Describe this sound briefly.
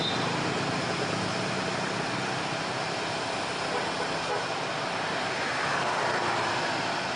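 Steady road traffic of cars and motorcycles.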